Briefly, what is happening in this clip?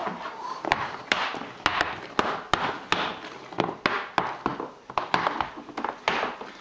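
Hockey stick blade and puck clacking on a hardwood floor during indoor stickhandling.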